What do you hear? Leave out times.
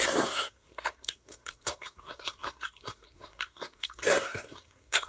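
Close-miked mouth sounds of a person eating rice and curry by hand: chewing and lip smacks as quick clicks, with several longer, louder noises between them.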